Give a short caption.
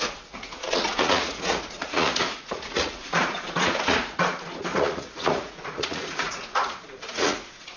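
Old ceramic tile countertop and its mortar bed being pried up off kitchen cabinets: a dense run of cracking, crunching, knocking and scraping.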